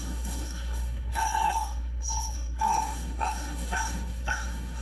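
Husky puppy whimpering and yipping: a run of about seven short, high cries over three seconds, each falling slightly in pitch.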